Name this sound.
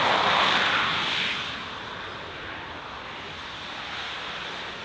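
aircraft engine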